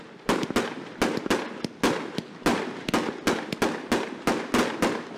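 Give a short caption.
Geisha 1666 Airforce Display Box, a double compound firework cake, firing shot after shot in rapid succession. Each shot pops as it leaves its tube and cracks when it bursts. Between the shots come spells of dense crackling.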